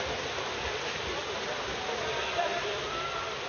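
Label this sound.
whistle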